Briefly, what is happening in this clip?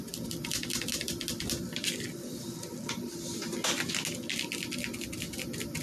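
A small sponge dabbed again and again through a plastic stencil onto a paper collage card, stippling on acrylic paint: runs of quick light taps with short pauses between them, over a faint steady hum.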